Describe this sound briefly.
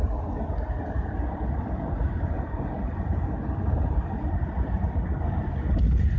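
Car driving at road speed, heard from inside the cabin: a steady low rumble of road and engine noise.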